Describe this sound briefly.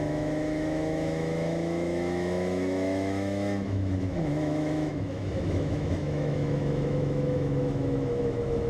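BMW 325i's inline-six engine under hard track driving, heard from inside the cabin: the engine note climbs and falls in pitch as the car accelerates, brakes and shifts gears.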